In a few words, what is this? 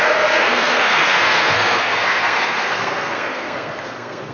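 applause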